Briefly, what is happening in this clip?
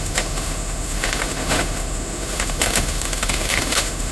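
Split bamboo strips clattering, rustling and knocking in irregular clusters as they are handled and woven into a bamboo fence. A steady high insect drone runs behind.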